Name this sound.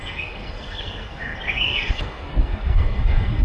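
bird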